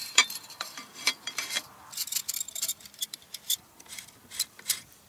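Light metallic clicks and taps at irregular intervals as a shotgun barrel is worked onto an H&R Pardner Pump's receiver and seated along the magazine tube, metal parts knocking together; the clicks thin out near the end.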